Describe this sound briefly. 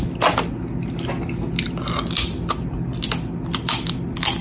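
Close-miked eating of a seafood boil: wet chewing with crunching and the sharp cracks and snaps of snow crab leg shells being broken open.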